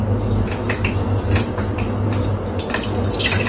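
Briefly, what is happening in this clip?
Small clicks and taps of hands handling dough balls and a plate of sesame seeds.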